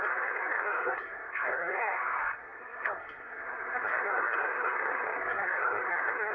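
Drake R77 HF receiver's speaker hissing with band static as its tuning knob is turned across the band. Between about a half and two and a half seconds in, a few whistles sweep down and back up in pitch as it tunes past signals, and the hiss briefly drops.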